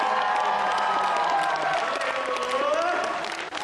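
A man's voice on a microphone draws out one long held note, dipping in pitch and rising again, and trails off near the end. The audience claps and cheers throughout.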